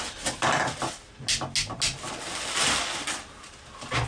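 Objects being handled around a fish tank: a series of sharp knocks and clatters, with a rustle about three seconds in and a dull knock near the end.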